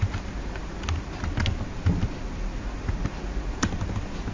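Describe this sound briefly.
Computer keyboard being typed on.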